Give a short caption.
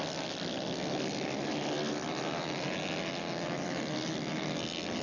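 A pack of 150 cc racing karts running hard, several small engines overlapping and wavering up and down in pitch as they accelerate and lift through the corners.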